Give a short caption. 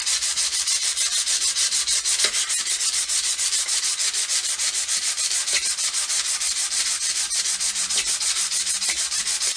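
Hand sanding with quick, even back-and-forth strokes.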